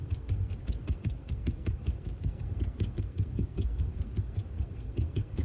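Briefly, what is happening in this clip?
Felt-tip marker tip tapping dots onto paper.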